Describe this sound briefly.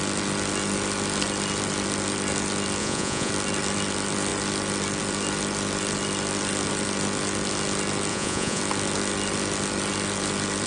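Steady electrical hum made of many even tones over a faint hiss.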